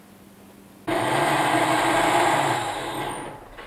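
Electric countertop blender running: a steady motor whir that starts abruptly about a second in, runs for about two seconds and dies away near the end.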